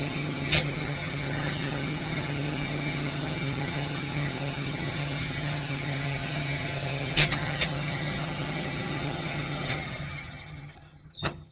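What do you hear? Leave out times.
Bobcat skid steer running its hydraulics to work an SG60 stump grinder.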